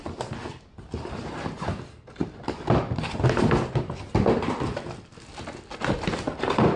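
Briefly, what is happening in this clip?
Unboxing handling noise: packaging rustling and crinkling, with irregular knocks and scrapes as the robot vacuum's plastic parts are lifted out and turned over.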